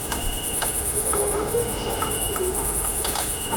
yard window - two crickets on a full moon night